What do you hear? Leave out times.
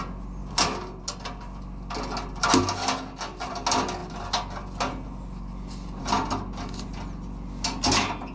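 Steel band-saw blade of a Wood-Mizer LT40 sawmill being worked off its wheels by hand after detensioning: irregular scrapes, clicks and rattles of the thin band against the wheels and the steel blade housing, over a steady low hum.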